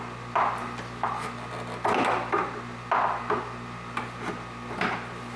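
Hand tools and hard plastic engine-bay parts being worked: a string of sharp, irregular clicks and knocks, about one or two a second, as a socket wrench loosens the air filter box.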